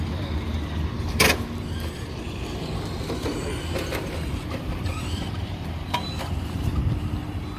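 Team Associated DR10 radio-controlled drag car driving along a concrete sidewalk, its electric motor giving faint short rising whines over a steady low rumble. There is one sharp click about a second in.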